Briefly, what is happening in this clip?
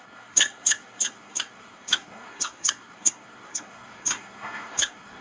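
Striped palm squirrel chirping.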